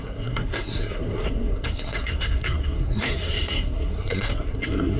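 Irregular sharp clicks and taps of small snail shells being picked up from a steel plate and handled while eating, about eight in five seconds.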